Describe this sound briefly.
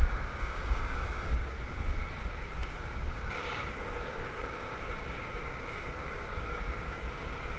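Steady roar of a glassblowing studio's gas-fired furnace and blowers.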